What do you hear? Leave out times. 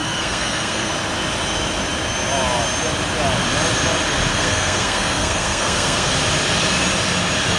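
ATR-72 turboprop engine starting up.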